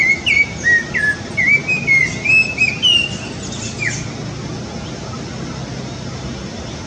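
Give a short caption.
Oriole singing.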